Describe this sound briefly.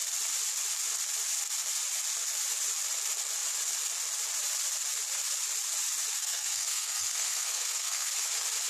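Chopped red spinach (lal shak) sizzling in hot mustard oil in a wok: a loud, steady, high hiss as the wet leaves fry.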